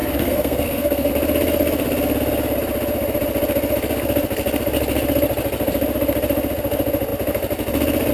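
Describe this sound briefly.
Dual-sport motorcycle engine running steadily while riding a rough dirt trail, its note holding fairly even with only small shifts.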